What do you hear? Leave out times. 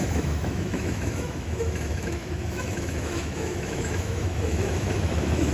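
Covered grain hopper cars of a freight train rolling past close by: a continuous rumble of steel wheels on rail with a clickety-clack from the wheelsets, swelling and easing slightly as the cars go by.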